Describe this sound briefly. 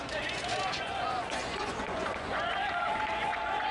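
Voices of many people talking and calling out across an outdoor athletics field, with no single speaker close to the microphone.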